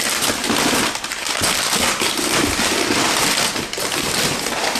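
Crumpled newspaper packing paper crackling and rustling as it is pulled and pushed around inside a cardboard box. The crackling is dense and continuous.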